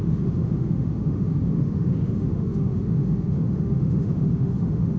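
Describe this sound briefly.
Steady cabin noise inside an Airbus A330-300 in flight, heard from a window seat beside the wing and engine: a low, even rumble of the jet engines and airflow that holds steady without change.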